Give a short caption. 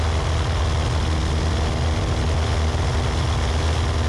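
Engine and propeller of a light fixed-wing aircraft running steadily just after takeoff.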